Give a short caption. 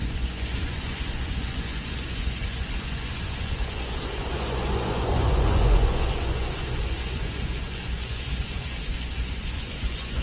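Simulated thunderstorm.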